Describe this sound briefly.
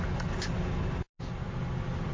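Steady cabin noise of a 2014 Ford Escape with its 2.0L EcoBoost engine idling and the air-conditioning fan blowing: an even rushing hiss over a low hum.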